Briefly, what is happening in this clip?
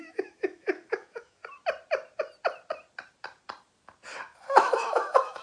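A man laughing hard.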